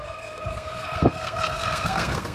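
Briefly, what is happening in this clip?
Pro Boat Zelos 36 RC catamaran's twin brushless electric motors whining at speed.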